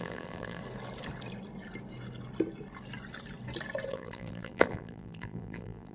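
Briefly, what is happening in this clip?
Water pouring in a steady stream from a plastic jug into a rice cooker's inner pot of browned meat and tomato puree, splashing into the sauce.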